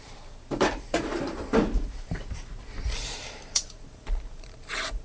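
Lint roller rolled over a cloth table cover in short, irregular rubbing strokes, with a sharp click about three seconds in.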